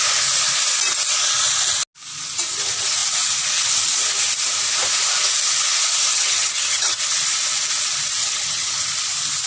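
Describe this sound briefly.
Cut beans sizzling in oil in an aluminium wok while a spatula stirs them, scraping and knocking against the metal.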